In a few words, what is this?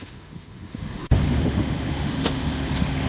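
plastic toy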